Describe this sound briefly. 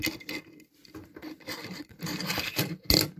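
Close handling noise as die-cast metal toy cars are moved about by hand on a wooden tabletop: irregular scrapes, rubs and small clicks.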